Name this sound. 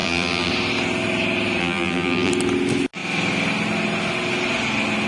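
machine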